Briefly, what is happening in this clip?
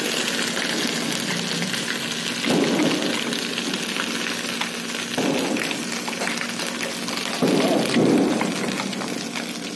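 Ginger-garlic paste sizzling in hot mustard oil in a kadai: a steady crackling hiss, with a few dull knocks at intervals.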